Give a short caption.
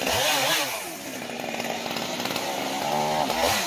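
Jonsered 2186 two-stroke chainsaw with a 32-inch bar cutting through a large log.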